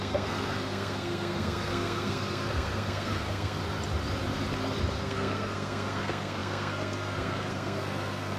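Aquarium pump running with a steady low hum over an even hiss of moving water.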